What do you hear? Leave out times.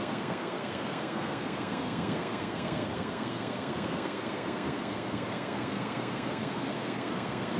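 Choppy sea and breaking surf rushing steadily, with wind.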